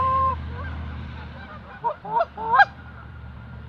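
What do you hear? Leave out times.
A flock of geese honking in flight overhead.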